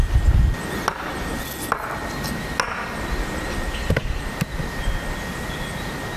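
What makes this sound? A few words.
hammer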